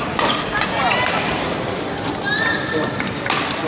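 A badminton racket strikes a shuttlecock once, sharply, about three and a half seconds in, over low arena murmur. A few lighter clicks come in the first second or so before it.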